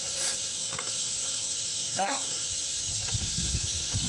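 Steady outdoor background hiss, with a low rumbling rustle in about the last second.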